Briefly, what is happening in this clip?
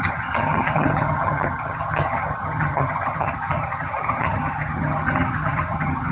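HO scale model diesel locomotive pulling a short string of freight cars: a faint running hum from the motor and gears, with light clicks from the wheels passing over rail joints and switches.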